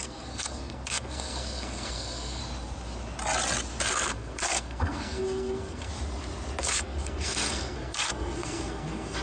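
Steel bricklaying trowel scraping mortar and knocking against clay bricks as a brick's end is buttered and bricks are laid: short scrapes and taps spread through, with a longer scrape about three seconds in.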